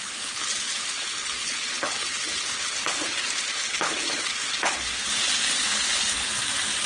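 Diced vegetables sizzling in a frying pan as chopped tomatoes are scraped in with a wooden spoon, with four sharp knocks of the spoon about a second apart; the sizzle grows a little louder just past halfway.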